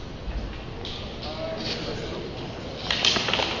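Longswords clashing in a quick exchange of sharp strikes and hits on armour, starting about three seconds in, with a spectator's 'oh!' right at the end.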